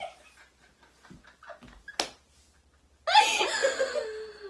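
Girls' laughter trailing off, then a mostly quiet stretch broken by a single sharp click about two seconds in, then a sudden loud burst of high-pitched giggling for the last second and a half.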